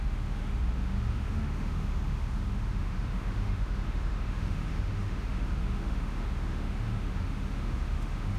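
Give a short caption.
Road traffic and car noise heard from inside a car in slow stop-and-go traffic: a steady low rumble.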